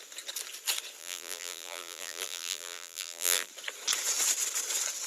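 Close-miked eating: chewing and mouth smacks as a handful of rice and curry is eaten, with fingers squishing and mixing rice and curry on the plate in the second half. A dense run of small clicks and crackles.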